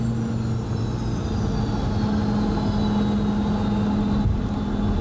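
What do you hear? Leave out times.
Cabin noise of a Boeing 717 landing, its rear-mounted Rolls-Royce BR715 engines running with a steady low hum and a faint high whine that slowly rises and falls.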